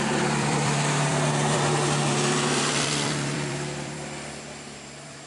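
A motor vehicle passing on the road: its engine drone and tyre noise swell to a peak about halfway through, then fade away.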